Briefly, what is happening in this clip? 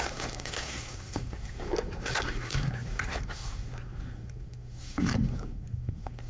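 A cardboard card box being opened and foil trading-card packs torn open and crinkled by hand: scattered clicks and rustles.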